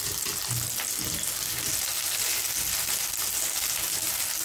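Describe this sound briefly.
Egg-battered luncheon meat slices frying in hot oil in a pan: a steady sizzle with many fine crackles and pops.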